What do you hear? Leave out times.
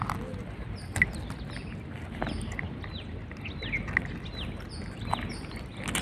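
Birds chirping in short repeated calls, some falling in pitch, over scattered small ticks and drips of water.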